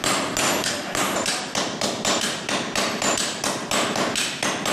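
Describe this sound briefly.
Three or four sledgehammers striking red-hot iron on an anvil in rapid rotation, hand-forging as a team to draw out the iron.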